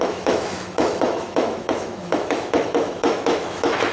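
Chalk writing on a chalkboard: an irregular run of sharp taps, about four a second, as each stroke lands, each tap trailing off in a short scrape.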